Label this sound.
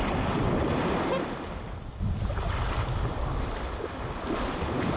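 ocean waves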